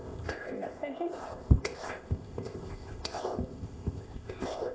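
Spatula scraping and knocking against a karahi (wok) as chicken curry is stirred: a series of sharp scrapes and knocks, some of them with a brief metallic ring.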